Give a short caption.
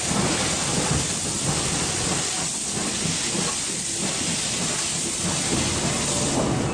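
Japanese 8620-class steam locomotive No. 8630 under way at low speed, heard from the coach just behind its tender.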